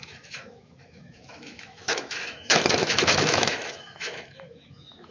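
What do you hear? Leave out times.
Domestic pigeons cooing.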